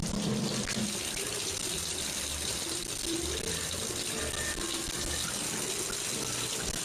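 Kitchen tap running steadily, a thin stream of water splashing into a stainless-steel sink.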